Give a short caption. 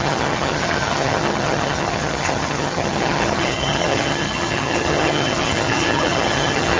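Steady rain falling on a street, with traffic in a jam.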